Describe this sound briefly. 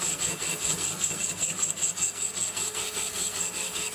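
Metal lathe taking a facing cut in a 4140 chromoly steel blank with a carbide insert: the cutting noise pulses steadily and rapidly over the lathe's running hum.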